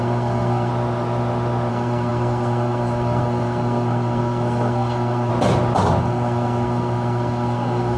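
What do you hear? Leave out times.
Steady low electrical hum.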